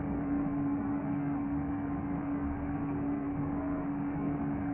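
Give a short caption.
Steady hum, one constant low-pitched tone over an even hiss, with no change or knocks.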